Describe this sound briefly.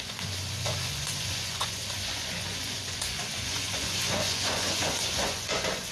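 Servo motors and sliding 3D-printed plastic segments of a mechanical seven-segment clock changing its digits.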